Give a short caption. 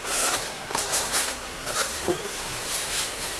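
A cat in a plastic cone collar rolling and playing on carpet with a homemade jellyfish toy: several short spells of rustling and scraping.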